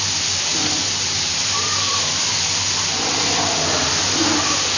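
Steady hiss of an old recording's background noise, with a low electrical hum underneath.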